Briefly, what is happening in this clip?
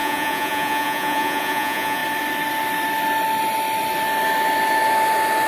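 Electric fan running steadily: a constant whine over the rush of moving air.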